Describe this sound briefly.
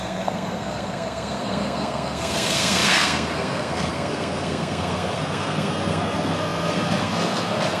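Freight train hopper cars rolling slowly past, the wheels rumbling with a thin, high wheel squeal.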